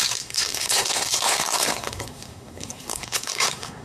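A trading-card booster pack's wrapper being torn open and crinkled, in quick crackling bursts for about the first two seconds. It goes quieter after that, with a few softer rustles near the end.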